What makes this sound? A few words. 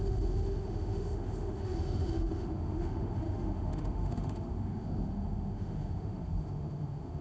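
car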